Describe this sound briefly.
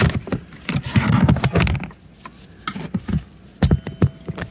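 Irregular plastic clicks, scrapes and rattles of hands plugging wire connectors back onto a robotic-mower charging station's circuit board and handling its plastic housing.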